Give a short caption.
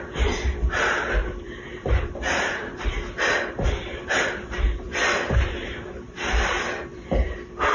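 A woman breathing hard and rhythmically during a bodyweight cardio exercise, short breaths in a steady run, with soft low thuds of bare feet landing on a rug.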